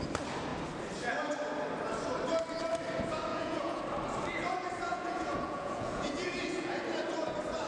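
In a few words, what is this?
kickboxing match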